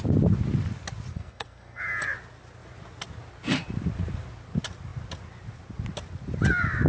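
A crow caws twice, once about two seconds in and again near the end, over repeated sharp chops of a blade hacking into the husks of green coconuts.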